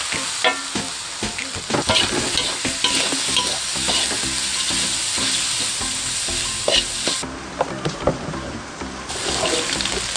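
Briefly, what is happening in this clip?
Stir-frying in a wok: ingredients sizzling steadily in hot oil while a metal spatula scrapes and clacks against the pan.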